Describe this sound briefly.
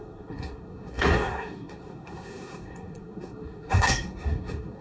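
Wooden false drawer front being pushed and knocked into a sink-base cabinet opening: four sharp knocks of wood on wood.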